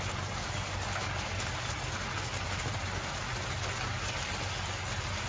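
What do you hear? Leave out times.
Pork loin slices sizzling and bubbling in their sauce in a frying pan, a steady crackling hiss.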